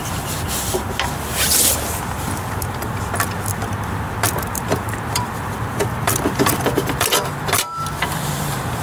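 Scattered metal clicks and light rattles from the hitch bike rack's tilt pin and bracket as the pin is handled and slid into a higher hole, with a sharp click near the end. A steady low hum runs underneath.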